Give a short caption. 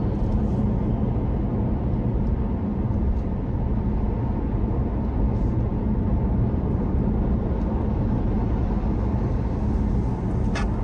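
Steady road and engine noise of a car at highway speed, heard from inside the cabin as a low, even rumble.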